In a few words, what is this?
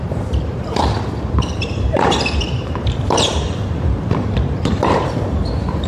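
tennis ball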